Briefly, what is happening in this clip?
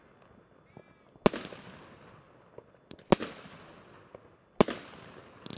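Aerial firework shells bursting overhead one after another, each sharp bang trailing off in a rolling echo.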